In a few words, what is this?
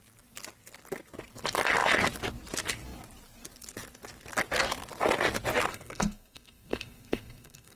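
card pack wrapper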